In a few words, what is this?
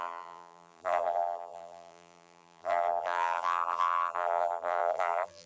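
dog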